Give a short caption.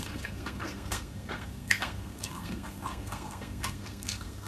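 Close-miked chewing of fried rice eaten by hand.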